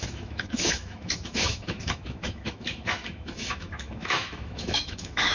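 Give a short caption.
Mukbang-style eating sounds.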